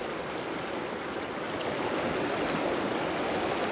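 Fast, shallow mountain stream rushing over stones: a steady rush of water that grows a little louder about two seconds in.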